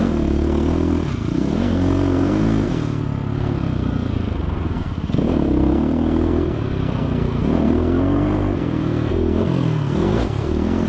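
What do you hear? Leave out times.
Dirt bike engine being ridden hard off-road, its pitch rising and falling over and over as the throttle opens and closes, with clattering from the bike over rough ground.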